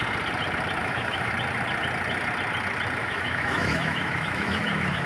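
Diesel engine of an ACE backhoe loader running steadily.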